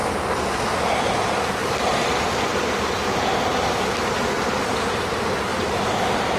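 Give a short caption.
Steady hum of a honey bee swarm, many bees buzzing around the cluster and the hive box.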